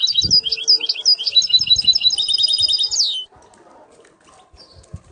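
Canary singing a fast phrase of quick, high, repeated chirping notes that speeds into a rapid trill and stops about three seconds in.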